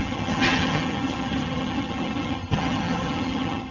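A pause in speech: quiet room tone with a faint steady hum, and a single soft thump near the three-second mark.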